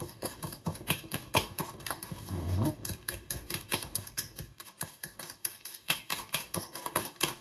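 A fork mashing half a chicken stock cube into olive oil in a stainless steel bowl: rapid, irregular clicks and scrapes of the metal tines against the bowl.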